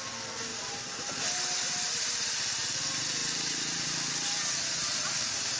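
Yellow noodles sizzling and steaming in a hot wok. The sizzle gets louder about a second in as leafy greens go in. A metal spatula stirs and scrapes against the wok, with a sharp clank near the end.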